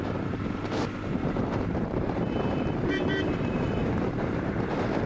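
Motorcycle engine running and wind noise buffeting the microphone while riding, with a brief horn toot about three seconds in.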